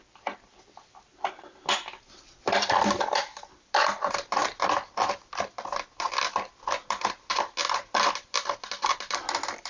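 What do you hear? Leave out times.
Screwdriver turning a nylon toilet-seat bolt in its plastic hinge: scattered clicks and scrapes.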